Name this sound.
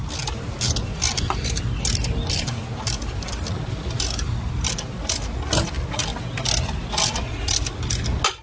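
ratchet wrench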